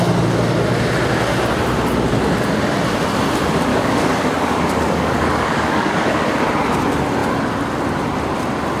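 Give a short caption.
Steady road traffic: the noise of passing vehicles, with engine hum swelling and fading as individual vehicles go by.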